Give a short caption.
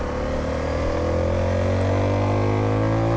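Zontes T350X motorcycle's single-cylinder engine under hard acceleration.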